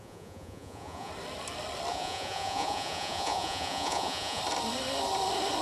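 A small geared DC motor salvaged from a printer starts up about a second in, its whine rising in pitch and then running steadily with a hiss, as it turns the threaded-rod shaft to pay out the line and close a chicken-coop pop-hole door. A few sharp ticks sound while it runs. On closing the motor works lightly, its current limited by a resistor.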